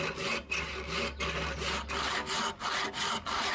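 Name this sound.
handsaw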